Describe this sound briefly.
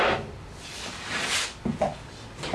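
Wooden strips and board cutoffs being set down and shifted on an MDF panel: a few sharp wooden knocks.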